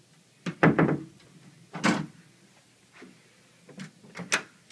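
Interior door being worked by a toddler, its brass lever handle and latch clicking and the door knocking. It makes a series of knocks and clicks, the loudest cluster about half a second in, then single knocks spaced out over the next few seconds.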